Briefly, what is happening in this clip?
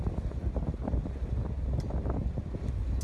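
Steady low rumble of a moving vehicle, heard from inside the cabin: engine and road noise.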